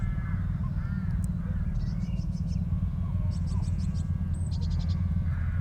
Wilcot, Wiltshire, UK - Birds and the Bees
Recorded on the banks of the Kennet and Avon canal near Wilcot, as part of me walking from my house on the Kennet in Reading to Bristol over the course of a few months in 2011. There were loads of common frogs spawning at the edge of the canal, accompanied by a dozen different birds including, Woodpigeon, Chiff-chaff, Great tit, Blue Tit, Greenfinch, Collard Dove, Wren, Redshank?, Moorhen, Willow warbler and Robin. Recorded on an Edirol with custom capsule array.
Pewsey, Wiltshire, UK, 25 March